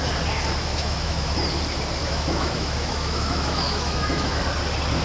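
Forest ambience: a steady high insect drone over a constant low rumble, with a few faint short bird chirps.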